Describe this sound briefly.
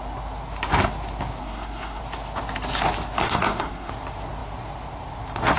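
Paper and cardboard being handled: a handful of short rustles and scrapes as a packing slip is pulled from a cardboard shipping box and the box is slid and turned on the carpet.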